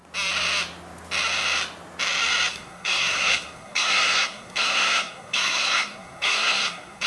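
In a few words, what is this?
cockatoo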